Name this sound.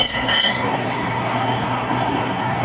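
steady rest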